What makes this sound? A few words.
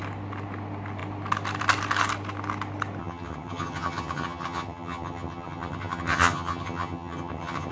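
twisty puzzle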